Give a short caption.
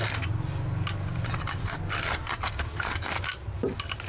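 Steel pliers working on the rusted steel shaft and ball bearing of a monoblock water-pump rotor: irregular metal-on-metal clicks, snaps and short scrapes, over a steady low hum.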